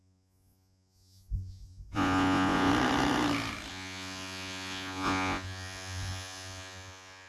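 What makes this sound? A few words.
drill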